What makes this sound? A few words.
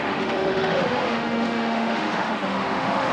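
race car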